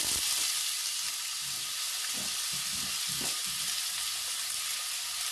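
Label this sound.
frying onions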